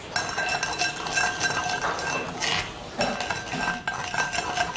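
A spoon stirring old slime that has melted watery and is gritty with kinetic sand, in a glass bowl: wet squelching and crackling with clicks of the spoon against the glass. The stirring dips briefly at the start and again about three seconds in.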